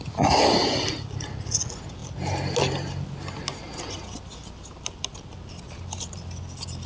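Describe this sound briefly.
Thin wooden sticks of a hand-built stick-lattice trap being pressed and straightened under tension: scattered clicks, creaks and wood-on-wood scraping, with a few louder short crunches.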